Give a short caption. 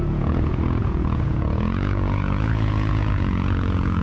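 ATV engine running under load while driving through deep mud, its revs rising and falling several times.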